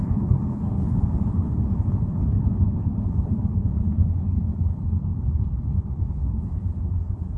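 Steady low rumble of a car driving on a road, engine and tyre noise heard from inside the cabin, getting slightly quieter near the end.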